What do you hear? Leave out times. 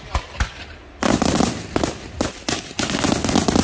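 Daytime aerial fireworks shells bursting.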